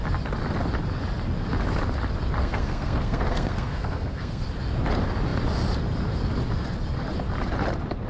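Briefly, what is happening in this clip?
Wind rushing over the microphone and the rattle and knocking of a mountain bike ridden fast over rough trail, with many short clatters.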